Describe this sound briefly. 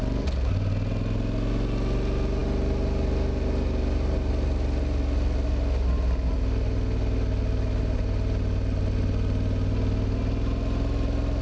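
Yamaha XSR700's CP2 parallel-twin engine running through an SP Tadao Power Box Full RS full exhaust.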